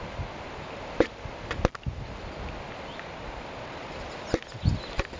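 Steady outdoor hiss with a handful of sharp clicks and knocks from a handheld camera being moved, about a second in, again half a second later, and twice more near the end.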